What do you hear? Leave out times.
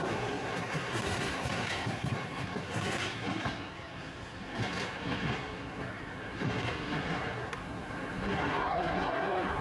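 Passenger coaches behind an EP09 electric locomotive passing close by.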